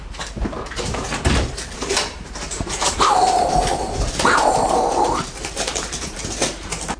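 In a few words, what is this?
vocal cry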